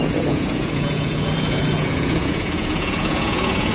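Steady hum of a vehicle engine running, over general street noise.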